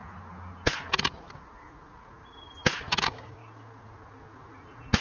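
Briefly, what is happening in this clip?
Savage Mark II FV .22LR bolt-action rifle being fired and worked at the bench.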